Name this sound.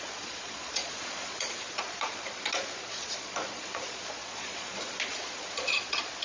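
lathe parts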